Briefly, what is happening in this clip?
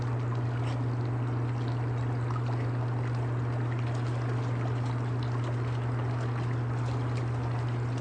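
Pool water splashing and trickling as a wet dog climbs out of the pool up the steps, water dripping and running off its fur and life jacket, over a steady low hum.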